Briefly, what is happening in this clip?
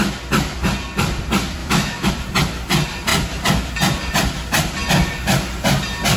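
Texas State Railroad steam train No. 30 running.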